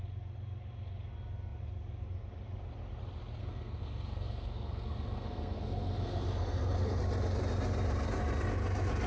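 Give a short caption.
Diesel freight locomotives approaching and passing.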